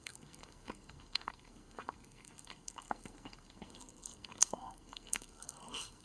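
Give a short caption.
Close-miked eating sounds: soft chewing and wet mouth clicks from a mouthful of soft, dressed holiday salad such as herring under a fur coat, in a steady patter of short snaps.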